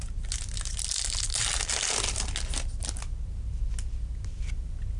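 Trading cards and their plastic packaging being handled: a run of crinkling and rasping, busiest from about one to three seconds in, then a few light clicks.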